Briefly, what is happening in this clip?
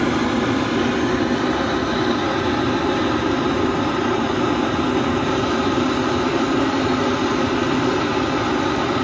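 Propane torch burning with a steady roar, held into the wood of a fire pit to light it.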